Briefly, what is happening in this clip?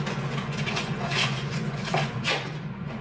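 Kitchen activity.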